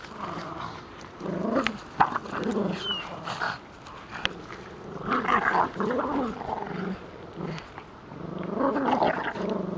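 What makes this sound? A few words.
dog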